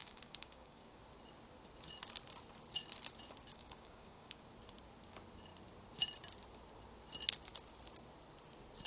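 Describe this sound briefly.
House sparrows pecking and cracking seed in a plastic seed saucer: scattered sharp clicks and small crunches at irregular intervals, over a steady background hiss.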